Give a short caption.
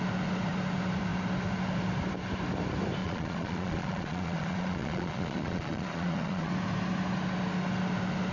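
Idling fire engine running steadily, a constant low hum over a continuous engine noise.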